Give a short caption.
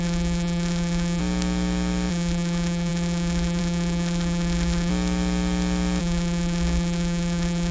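Steady electrical mains hum with a faint hiss behind it, unchanging throughout, in the audio of a VHS tape playback.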